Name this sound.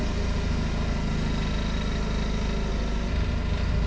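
forklift engine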